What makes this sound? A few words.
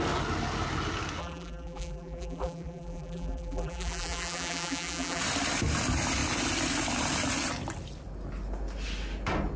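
water tap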